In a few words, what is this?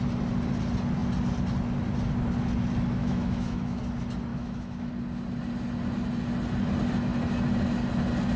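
freight train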